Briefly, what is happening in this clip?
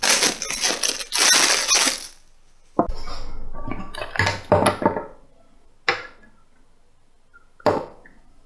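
Thin plastic packaging bag crinkling and rustling in repeated bursts as a plush toy is unwrapped from it.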